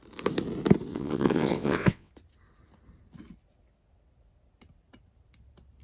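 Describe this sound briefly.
Packing tape on a cardboard shipping box being slit and torn open.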